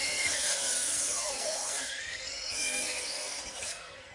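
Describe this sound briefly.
HiKOKI C12RSH2 12-inch sliding compound miter saw starting up and cutting through a softwood framing timber.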